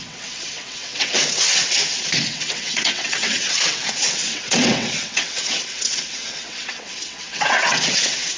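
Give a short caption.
Scattered small knocks, scrapes and rustles of a person moving about in the dark.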